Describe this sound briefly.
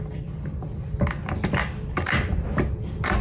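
Scattered light clicks and taps of a metal washer and screw being set by hand into a toilet seat hinge bracket on the bowl, about ten of them at uneven spacing.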